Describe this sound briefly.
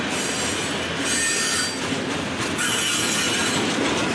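Freight cars of a long train rolling past: steady wheel-on-rail rumble and clatter.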